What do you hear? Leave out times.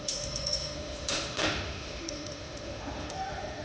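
Light metallic clicks and clinks of a small revolver cylinder and its steel pins being handled and fitted together.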